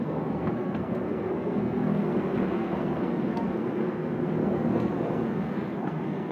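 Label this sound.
kart engine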